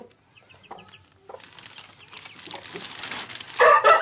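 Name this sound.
rooster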